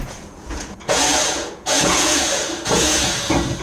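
Power drill running in three short bursts of about a second each, driving screws while a desk is assembled.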